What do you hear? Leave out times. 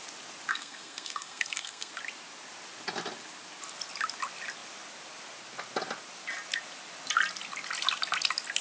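Water dripping and splashing in small irregular bursts as white grapes are washed by hand in a bowl of water and lifted into a metal colander.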